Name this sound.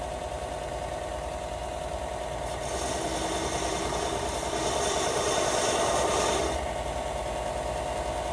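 belt sander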